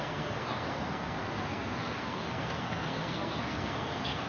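Steady outdoor background noise with a few faint, short, high chirps scattered through it.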